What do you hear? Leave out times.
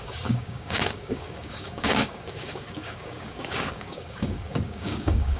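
A knife slitting a paper cement sack: scraping and rustling of heavy paper.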